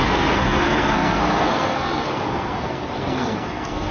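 Street traffic: a motor vehicle passing close by, its noise easing off after the first couple of seconds.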